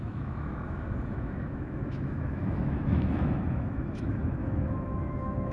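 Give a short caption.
City traffic ambience.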